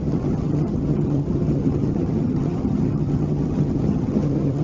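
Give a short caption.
The waterfall and rapids of Brooks Falls make a steady rush of whitewater, a deep, even rumble with no breaks.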